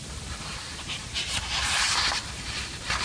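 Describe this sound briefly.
Pages of a paper picture book being turned and handled.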